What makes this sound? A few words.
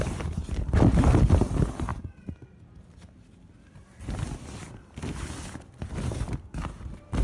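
laundry bag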